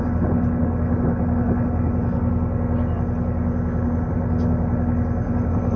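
Boat engine running steadily at a constant speed, a low, even drone.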